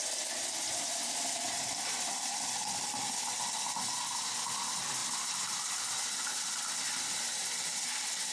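Kitchen faucet running a steady stream of filtered water into a tall glass, with a pitch that slowly rises as the glass fills.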